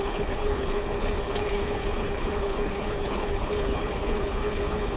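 Steady rumble and hiss of a vehicle in motion, with a constant hum.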